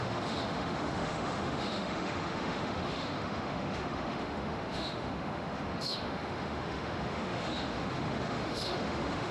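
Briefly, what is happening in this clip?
Steady wash of surf from waves breaking along the beach, with a bird giving short high chirps over and over.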